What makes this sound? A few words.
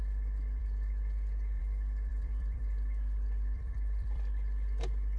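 hum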